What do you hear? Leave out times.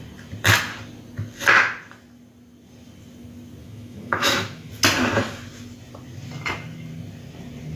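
Kitchen knife slicing shallots on a wooden cutting board.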